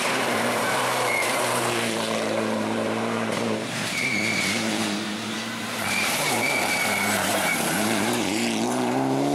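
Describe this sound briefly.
Mitsubishi Lancer Evo IX rally car's turbocharged four-cylinder engine at full racing effort, its pitch climbing and dropping again and again through gear changes and bends, with a few short tyre squeals.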